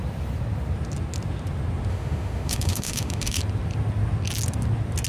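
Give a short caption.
Small hard marbles clicking and clinking against each other in a hand, in several quick clusters, after two single sharp knocks, over a steady low background rumble.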